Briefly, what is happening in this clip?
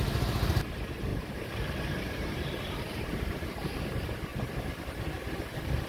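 Street noise dominated by a low, uneven engine rumble typical of passing motorbikes, with faint voices.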